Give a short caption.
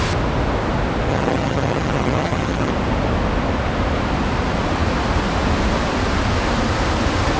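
Steady rushing of a waterfall: an even, loud noise of falling water.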